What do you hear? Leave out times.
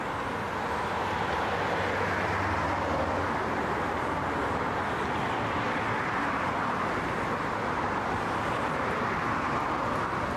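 Steady background noise of road traffic, an even, unbroken rush with no distinct events.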